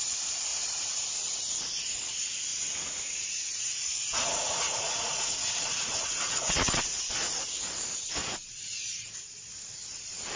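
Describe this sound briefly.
Compressed air hissing from a handheld air blow gun, blowing dust out of the cabin blower motor and filter housing.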